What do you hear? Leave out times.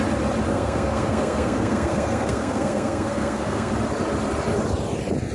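Tractor-driven drum thresher running steadily while threshing millet, a constant dense mechanical drone of the tractor engine and the spinning threshing drum.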